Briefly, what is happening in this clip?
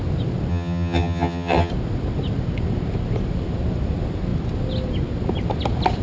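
Birds chirping and chickens clucking in the background, with a few faint knocks.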